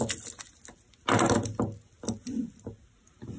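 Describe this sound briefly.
Hands handling costume jewelry and its packaging up close.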